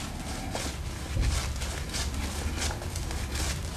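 Silvertip badger shaving brush (Zenith 502) working a thick shaving-cream lather on the face, making a run of soft, irregular wet clicks and swishes, several a second.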